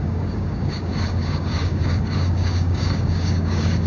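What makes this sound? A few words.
paintbrush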